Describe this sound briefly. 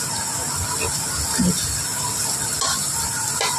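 Sliced onions and green chillies frying in oil in a pressure cooker, a soft steady sizzle.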